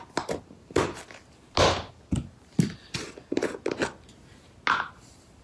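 Small plastic slime containers being handled and set down on a metal baking tray: a quick string of sharp clicks and knocks, the loudest about one and a half seconds in.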